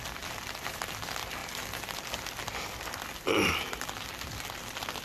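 A man's short voiced exhalation, falling in pitch, about two-thirds of the way in, as he strains to reel in a fish on a bent rod. Otherwise a faint hiss with light scattered ticks.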